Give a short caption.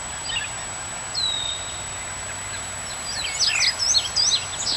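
Small birds calling: short falling chirps and several bursts of rapid chirping notes, over a steady thin high-pitched tone.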